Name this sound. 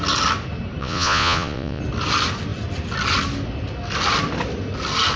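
trowel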